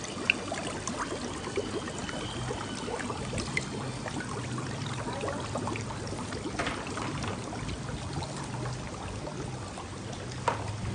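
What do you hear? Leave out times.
Water trickling and splashing steadily, with scattered small clicks and a low hum underneath.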